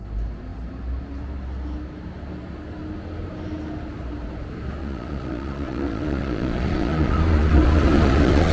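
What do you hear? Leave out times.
Road traffic beside the pavement: a car passes close by.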